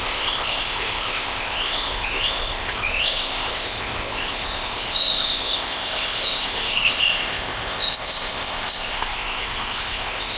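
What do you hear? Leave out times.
Wild birds chirping and singing in short scattered calls and trills over a steady background hiss.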